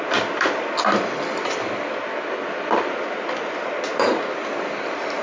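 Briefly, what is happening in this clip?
Sharp clicks and clacks of small plastic parts and a screw being worked out of an external hard drive's plastic enclosure and set down on a tabletop. There are about nine separate knocks.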